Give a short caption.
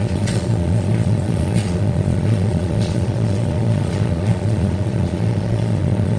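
A steady low hum from a running appliance, with a few faint clicks as a mini bagel is handled and pulled apart by hand.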